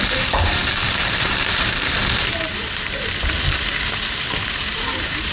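Head-on shrimp sizzling and crackling in freshly added butter in a frying pan, stirred with a spatula. A steady hiss with many small pops and a few sharper clicks.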